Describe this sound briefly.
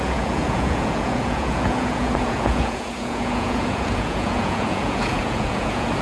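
Fast, muddy river water rushing steadily.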